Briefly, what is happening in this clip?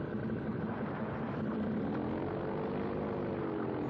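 Paramotor engine and propeller running in flight with wind on the microphone.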